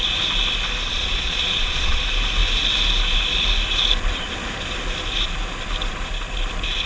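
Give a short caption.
Skis hissing and scraping over packed snow on a downhill run, with wind buffeting the camera's microphone as a low rumble.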